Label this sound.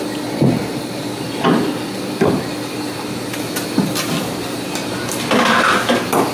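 kitten footsteps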